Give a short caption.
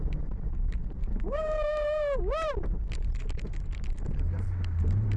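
Jeep Cherokee XJ engine running steadily as the 4x4 drives over a rough muddy track, with frequent knocks and rattles from the bumpy ground.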